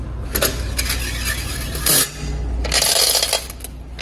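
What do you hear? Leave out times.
Coins rattling and sliding in the metal coin box of a toy capsule vending machine as it is handled and tipped.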